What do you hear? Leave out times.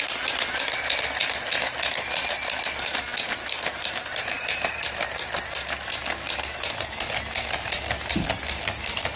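Small electric toy mechanism running.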